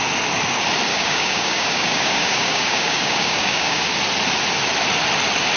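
Steady rush of fast-flowing floodwater, churning around a truck wading through it.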